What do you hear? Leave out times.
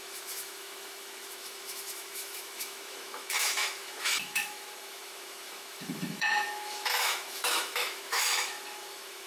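A brush clinking against a ceramic dish as it is rinsed and reloaded with ink.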